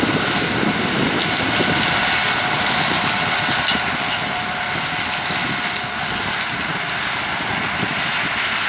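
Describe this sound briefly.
Claas Lexion 8700 combine harvester running steadily while cutting grain maize and unloading through its spout, with a tractor engine alongside: a steady machinery drone with a high whine.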